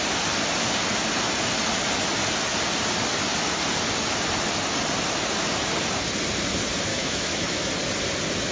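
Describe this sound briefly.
Waterfall pouring down a rocky cliff into a stream: a steady, loud rush of falling water heard close up.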